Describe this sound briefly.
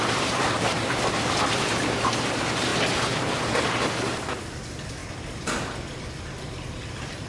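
An IPX5 water jet from a 6.3 mm nozzle (12.5 l/min) spraying hard onto an LED fresnel light and the steel walls of a test chamber: a dense splashing hiss.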